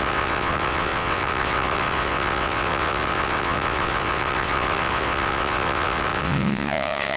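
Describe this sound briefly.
Tractor engine running steadily.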